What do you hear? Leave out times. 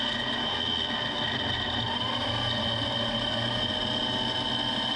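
A motor-driven 3D-printed PLA gear train spinning at high speed: a loud, steady whine with a high tone on top and fainter tones beneath that slowly rise and fall as the drive's power draw climbs.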